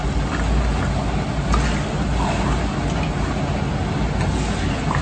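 Raw mutton pieces sizzling in hot ghee in a metal karahi while being stirred, with a few light scrapes of the spatula against the pan, over a steady low rumble.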